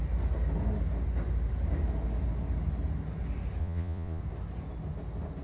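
Electric commuter train pulling away from a station, heard from inside the front car: a steady rumble of running gear and wheels on the rails.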